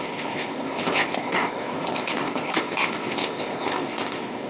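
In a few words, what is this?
plastic container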